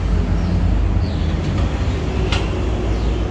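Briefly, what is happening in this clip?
Steady low rumble of background noise.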